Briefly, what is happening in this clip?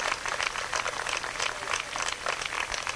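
A large crowd applauding in an open-air stadium.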